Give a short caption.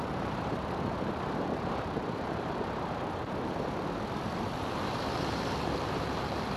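CGS Hawk ultralight's engine and propeller running steadily, mixed with a rush of wind noise.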